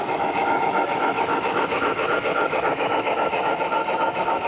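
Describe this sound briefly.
MTH O-gauge model of a DM&IR 2-8-8-4 Yellowstone steam locomotive running past with its ore hopper cars: a rapid, even steam chuff from its sound system over the steady rumble of wheels on the model track.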